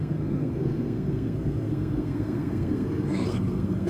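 Straight-piped 6.4-litre HEMI V8 of a Dodge Daytona 392 idling steadily, its open exhaust loud and even.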